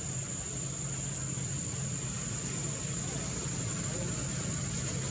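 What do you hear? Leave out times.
Steady, unbroken high-pitched insect drone in the forest canopy, with a low continuous hum underneath.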